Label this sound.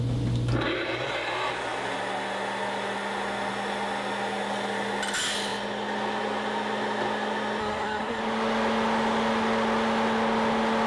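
popcorn popper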